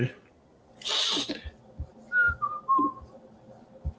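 A short, loud, breathy hiss of air about a second in, then three brief whistled notes, each lower than the last, with a few faint low thumps.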